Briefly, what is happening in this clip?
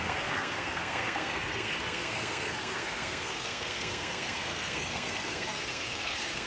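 Shallow rocky stream running over stones and a small cascade: a steady rushing of water.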